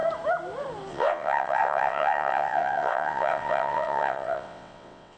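A group of coyotes yipping and howling together, many quick warbling yelps rising and falling over one another, fading out about four and a half seconds in.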